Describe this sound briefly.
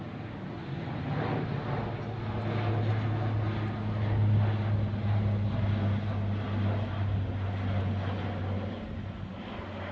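Lockheed C-130J Super Hercules turboprop transport passing low overhead.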